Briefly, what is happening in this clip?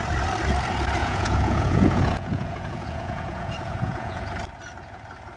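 Fordson Dexta tractor's three-cylinder diesel engine running steadily while the tractor pulls a rotary slasher through grass.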